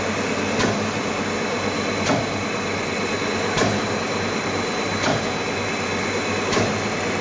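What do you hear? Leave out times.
Spiral paper tube making machine running: a steady mechanical hum and hiss.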